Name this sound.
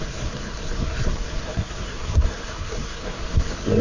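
hum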